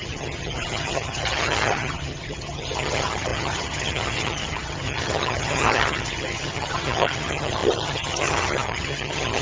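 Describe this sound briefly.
Sea surf washing over a rocky shore.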